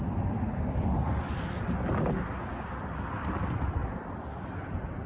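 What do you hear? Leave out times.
Road traffic crossing the railroad tracks: cars swelling past and fading one after another, with wind buffeting the microphone.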